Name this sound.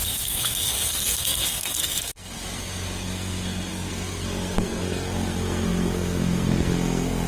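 frying eggs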